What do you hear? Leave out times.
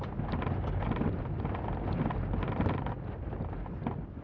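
Inside the cabin of a 2006 Holden Barina driven hard on a khanacross course.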